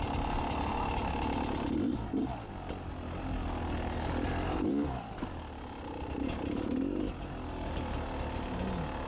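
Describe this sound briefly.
Beta 300 RR two-stroke enduro motorcycle engine on the trail, revved up and dropping back again and again in short surges.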